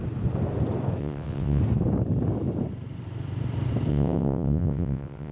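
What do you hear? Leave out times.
Motorcycle engine running steadily while riding, with heavy wind buffeting the microphone.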